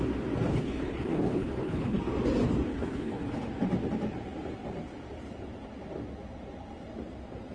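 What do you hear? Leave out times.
Passenger train running along the track: a steady rumble of wheels on rail with occasional clicks of rail joints.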